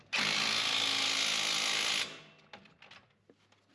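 A power tool runs in one steady burst of about two seconds, cutting off abruptly, as it drives in a bolt on the front wheel hub assembly being installed. A few light metallic clicks from handling the tool and hub come before and after it.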